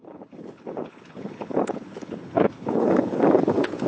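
Wind buffeting an outdoor microphone, growing louder over a few seconds, with a few faint clicks.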